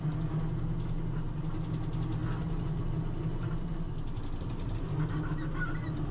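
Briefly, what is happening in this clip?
Diesel tractor engine running steadily while driving a rotary cutter (bush hog) through the grass, its note shifting a little now and then.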